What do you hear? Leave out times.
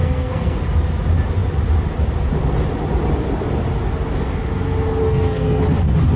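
Inside a TriMet MAX light rail car running between stations: a steady low rumble of wheels and track.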